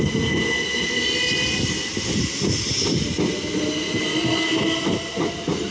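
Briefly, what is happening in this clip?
Southeastern Class 375 electric multiple unit on the move: its wheels knock in quick succession over the rail joints and a whine rises slowly.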